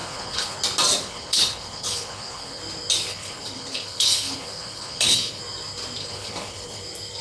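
Metal tongs scraping and clinking against a wok as small squid are turned in hot oil, about half a dozen irregular strokes over a steady faint high-pitched background.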